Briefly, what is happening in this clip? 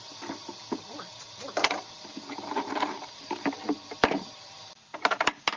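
Workshop sounds.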